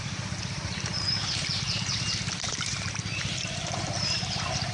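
Hands splashing and sloshing in shallow muddy pond water while groping for fish, with one sharp click about two and a half seconds in.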